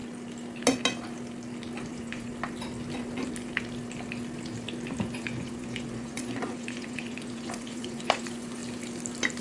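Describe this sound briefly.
Oil sizzling in a frying pan around egg-filled green bell pepper rings.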